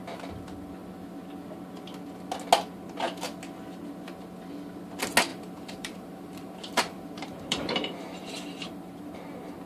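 Scattered sharp clicks and scrapes of a snap-off craft knife and fingers working at a wrapped plastic container, cutting and picking at its tape and wrapping. Under them runs a steady low hum.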